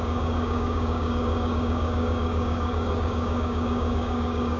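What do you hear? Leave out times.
Steady drone of a ship's machinery: a constant low hum with several steady tones above it, unchanging throughout.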